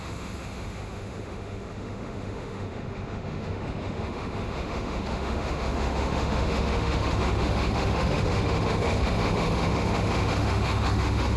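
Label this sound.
diesel engine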